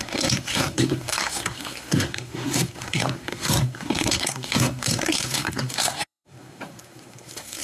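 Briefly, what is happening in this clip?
Hands pressing and kneading slime in a bowl: sticky squelches and quick popping clicks of trapped air, in several separate takes with short pauses between.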